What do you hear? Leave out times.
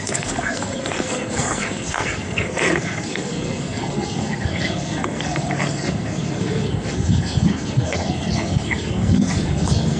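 A cat eating wet cat food from a plate: many short chewing and smacking clicks, with birds calling in the background.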